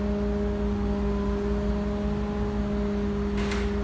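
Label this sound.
fire truck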